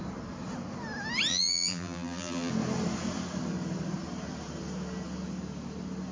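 Infant langur giving one short squeal about a second in: a high cry that dips briefly, then sweeps sharply upward. A steady low hum runs beneath.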